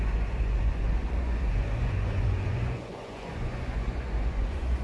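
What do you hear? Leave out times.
Hong Kong double-decker tram running along its street track, heard on board: a steady rumble of steel wheels on the rails and the tram's motor, with a few light clicks.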